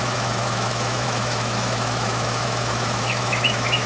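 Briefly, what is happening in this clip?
Steady low hum under a faint even background noise.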